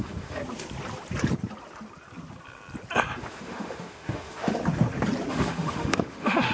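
Wind buffeting the microphone out on open water, with irregular low rumbling gusts. A brief higher-pitched sound comes about three seconds in and another short one near the end.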